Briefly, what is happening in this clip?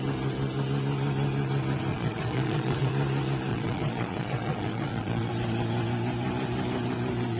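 Engine of a stripped-down, roofless old sedan held at high, steady revs while its rear wheel spins in the dust in a burnout.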